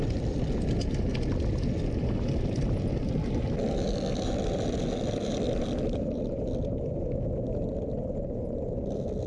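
Steady rumble of small wheels rolling fast over asphalt, mixed with wind buffeting the microphone, while a dog tows the rider on a leash. A brighter hiss comes and goes twice.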